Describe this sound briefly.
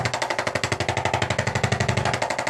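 Handheld electric percussion adjusting instrument tapping rapidly and evenly against the upper back and neck.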